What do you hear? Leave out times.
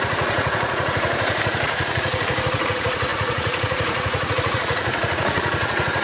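An engine idling steadily, with an even low pulsing throughout.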